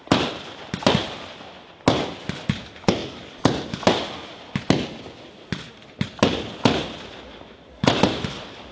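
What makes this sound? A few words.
fireworks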